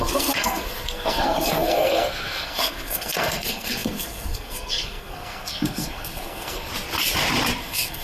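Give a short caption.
Domestic chickens clucking in short, scattered calls.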